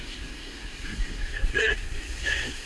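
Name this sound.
snow sliding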